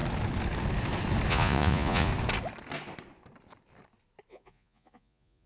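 Metal shopping trolley rolling fast over tarmac, a loud rushing rattle with a few sharp clicks that cuts off about three seconds in, leaving only faint ticks.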